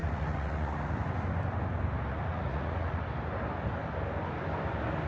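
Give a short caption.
Steady low rumble of city traffic, with no sudden sounds.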